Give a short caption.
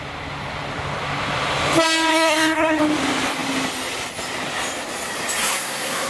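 JR Kyushu 813 and 817 series electric train passing.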